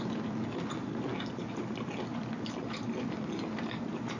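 A person chewing a mouthful of food, with many short clicks and smacks of the mouth.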